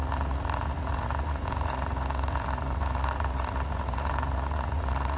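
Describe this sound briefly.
Light aircraft's engine and propeller running steadily at climb power, a constant drone heard from inside the cockpit.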